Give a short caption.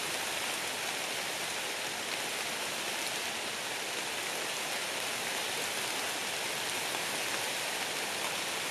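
Light rain falling on the leaves of a deciduous woodland: a steady, even patter with a few single drop ticks standing out.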